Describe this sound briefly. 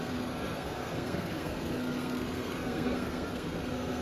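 Steady background din of a busy airport terminal hall, with a low steady hum that fades in and out.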